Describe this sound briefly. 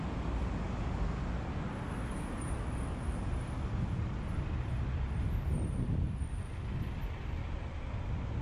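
City street traffic: cars and trucks driving past, a steady rumble of engines and tyres.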